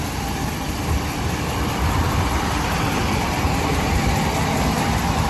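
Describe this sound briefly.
A vehicle engine idling steadily with a low rumble.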